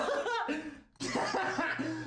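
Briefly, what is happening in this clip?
A young man's laughter in rapid repeated bursts, breathy and coughing-like, breaking off abruptly a few times as one laughing clip cuts to the next.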